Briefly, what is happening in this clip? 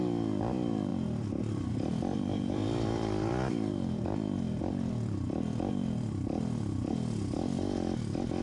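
Single-cylinder 140 cc pit bike engine being ridden, its revs rising and falling again and again as the throttle is worked.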